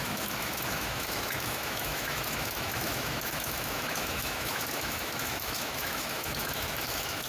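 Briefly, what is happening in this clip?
Steady rain falling, with many individual drops ticking sharply on a hard surface.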